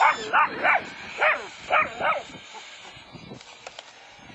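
Dachshund barking in short, high yips, about six in quick succession, then falling quiet about two and a half seconds in.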